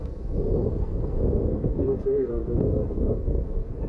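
Wind buffeting the rider's camera microphone as a steady low rumble, with street traffic passing. A voice speaks indistinctly about two to three seconds in.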